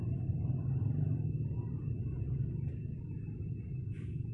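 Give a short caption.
Street traffic.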